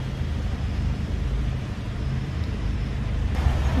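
Steady low rumble of distant road traffic, with no sharp events.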